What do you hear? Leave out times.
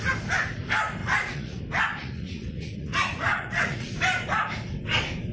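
Dogs barking in short, quick bursts, dozens of barks, while they play-fight. A steady low hum runs underneath.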